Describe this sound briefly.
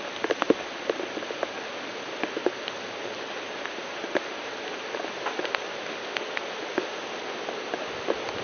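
Rain falling.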